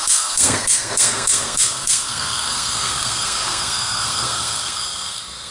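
Gas hob's spark igniter clicking about three times a second for two seconds while the burner knob is turned, then the lit burner hissing steadily, growing a little fainter near the end.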